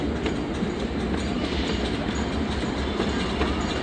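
Miniature railroad train rolling along its track, heard from aboard a passenger car: a steady rumble of the wheels with irregular clicks over the rail joints.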